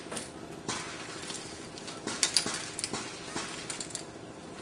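Scattered light clicks and knocks, a cluster of them a little past halfway, over a steady low hum.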